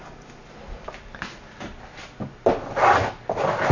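A cardboard lever-arch binder being handled and slid back onto a wooden shelf: a few light taps, then a knock about two and a half seconds in, followed by two loud rubbing scrapes against the wood.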